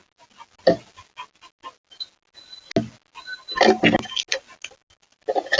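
Irregular sharp taps and knocks against the bird feeder, close to its built-in camera microphone: a single tap about a second in, a quick cluster of them around four seconds in, and another run near the end.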